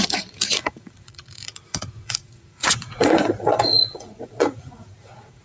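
Plastic toy garbage bins and a toy garbage truck handled by hand: a string of separate small plastic clicks and knocks with short crackly rustles, the sharpest click a little past halfway, and a brief high squeak soon after.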